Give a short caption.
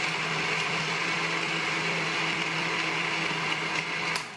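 Countertop blender motor running steadily at high speed, churning a thick mango, banana and orange shake in its glass jar.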